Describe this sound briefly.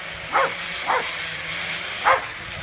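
A Jack Russell terrier barking in short, sharp barks again and again in irregular bursts, excited by a quadcopter flying overhead.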